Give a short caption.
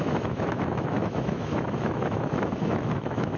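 Wind rushing over a phone microphone on a moving Honda CB Shine motorcycle at highway speed, mixed with the bike's engine and road noise.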